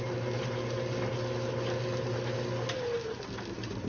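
Atlas TH54 lathe's electric motor and belt drive running with a steady hum. About three seconds in there is a click as it is switched off, and the hum drops in pitch and fades as the spindle coasts down.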